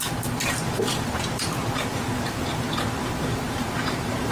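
Close-miked chewing of a street taco: soft wet mouth clicks and lip smacks, a few sharper ones in the first couple of seconds.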